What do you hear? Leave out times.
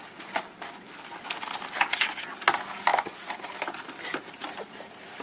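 Ferrets scrambling in and around cardboard boxes.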